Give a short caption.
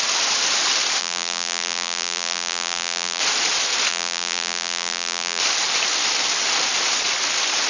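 Hail and heavy rain falling steadily on trees and ground: a dense, even hiss with no letup.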